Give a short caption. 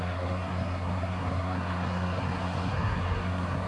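Diesel engines of a stabled Loram rail grinding train idling with a steady low hum. A few short hisses of air are released from the brake system.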